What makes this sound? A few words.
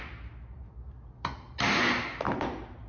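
metal strike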